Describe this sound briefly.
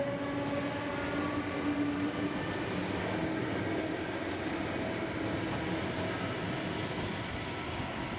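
ЭП2Д electric multiple unit accelerating along the platform.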